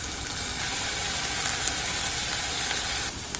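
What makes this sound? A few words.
frying food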